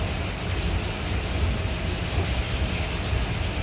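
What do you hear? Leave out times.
Body filler on a car's steel quarter panel being hand-sanded with sandpaper on a rubber sanding block: a steady scratchy rasp of long back-and-forth strokes, with a few short pauses.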